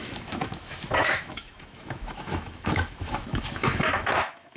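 Hands handling a cardboard box and picking at and tearing its seal: a string of short scrapes and taps, with a few louder ripping scrapes about one, two and a half and three and a half seconds in.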